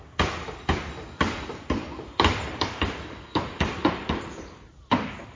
Soundscapes > Urban
Roofing Work in the Forest
Walking in the woods a group of roofers interrupted my thoughts. The reflections from the surrounding trees give this recording depth. Self Recorded on a Pixel 10 Pro